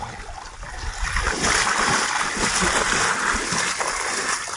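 Water splashing and sloshing around a scuba diver's legs as he wades through shallow water toward the shore, growing louder about one and a half seconds in.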